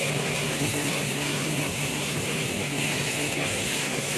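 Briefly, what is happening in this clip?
Yamaha jet boat running under way: a steady engine and jet-drive drone over a rush of water and wind.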